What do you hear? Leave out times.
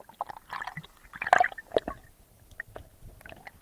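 Stream water heard through an underwater camera: muffled gurgling and rushing, broken by irregular sharp knocks and short thumps.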